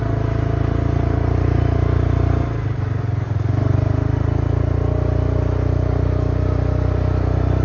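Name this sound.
ATV engine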